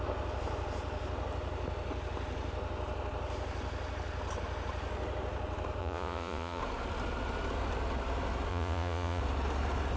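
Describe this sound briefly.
KTM 890 Adventure R's parallel-twin engine running as the bike rides a gravel mountain road, with tyre and stone noise.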